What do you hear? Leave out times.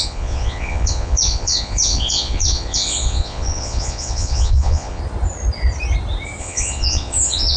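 Songbirds singing.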